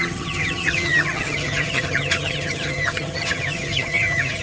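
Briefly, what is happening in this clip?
A flock of young chickens cheeping and clucking continuously as they feed, many short high calls overlapping.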